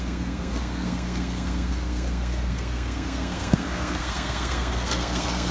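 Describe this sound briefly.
City street traffic: a steady low hum of idling engines.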